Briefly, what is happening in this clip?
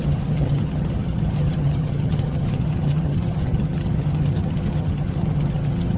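Car driving on a wet road, heard from inside the cabin: steady low rumble of tyres and engine, with scattered faint ticks.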